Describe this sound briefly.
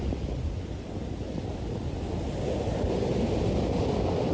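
Ocean surf: waves breaking and washing up the sand.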